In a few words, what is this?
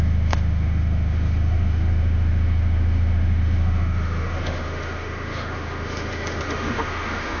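diesel engine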